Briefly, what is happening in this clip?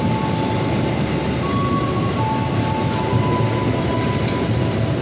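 Gajayana express train passing close at speed.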